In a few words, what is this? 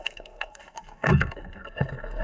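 speargun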